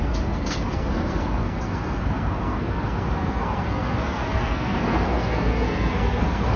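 Steady city street traffic noise, a continuous low rumble of passing vehicles, with a couple of short sharp clicks shortly after the start.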